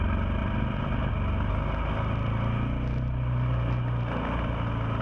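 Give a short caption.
Motorcycle engine heard onboard while lapping a tight track, its revs rising and falling over and over as it accelerates out of corners and backs off into the next.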